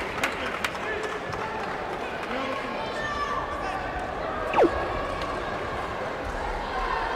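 Echoing sports-hall ambience: a murmur of distant voices and crowd chatter, with a few sharp knocks early on and a short downward-sliding tone about four and a half seconds in.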